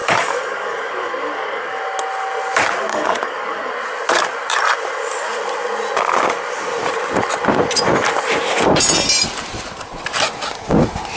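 Flat screwdriver prying at the metal band clamp of a CV joint boot, giving sharp metal clicks, scrapes and snaps at irregular intervals, with a quick cluster of them about eight and a half seconds in.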